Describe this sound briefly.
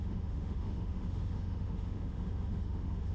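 Cessna 172's piston engine idling during a slow taxi, a steady low rumble heard from inside the cabin.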